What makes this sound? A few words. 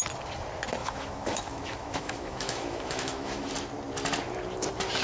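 airsoft gun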